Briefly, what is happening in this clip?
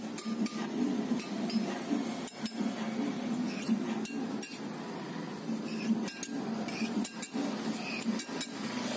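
A steel spatula scrapes and taps on a hot iron tawa while an uttapam fries, with sizzling and a steady low hum underneath.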